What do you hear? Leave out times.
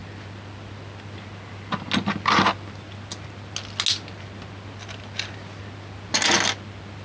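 Wilko Blox plastic building bricks clicking and clattering as they are handled and pressed together, in irregular sharp clicks, some in quick clusters, with short pauses between.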